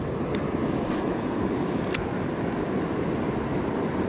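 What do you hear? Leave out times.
Steady rush of water from river rapids.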